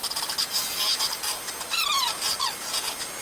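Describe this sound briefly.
Electric hand mixer whipping all-purpose cream in a stainless steel bowl: a steady motor whine with the beaters clicking and scraping against the bowl as the cream thickens toward double its volume.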